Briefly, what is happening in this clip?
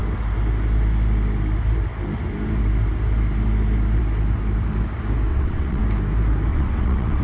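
Mini excavator's diesel engine running steadily while the hydraulics work the boom, arm and bucket.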